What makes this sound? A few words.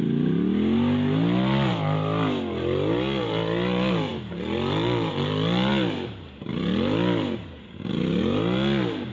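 UTV engine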